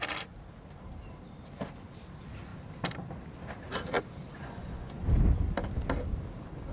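Handling noises from paper templates and a small metal tube being worked in the hands: a few scattered light rustles and clicks. About five seconds in there is a louder low bump and rumble.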